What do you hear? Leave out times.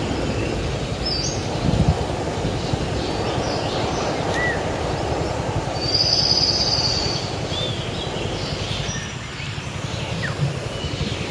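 Open-air ambience.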